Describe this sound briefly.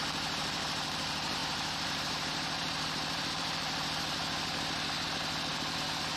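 Band sawmill running steadily with its blade cutting through a large agathis (damar) log: a constant motor hum under a continuous hiss of sawing, with no change in pace.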